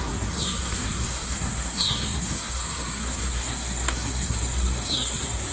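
Steady high-pitched drone of insects, with a short falling chirp repeating about every second and a half, over a low rumble.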